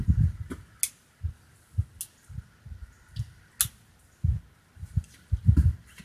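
Sharp metallic clicks, spaced about a second apart, from handling an 1889 Bodeo revolver as it is readied to fire, with soft handling thumps at the start and again near the end. No shot is fired.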